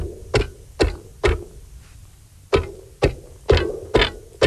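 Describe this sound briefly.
Ice chisel chopping a hole through pond ice.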